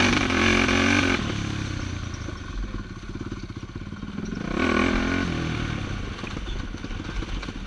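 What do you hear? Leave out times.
Racing ATV engine revving up and dropping again and again as the throttle is worked.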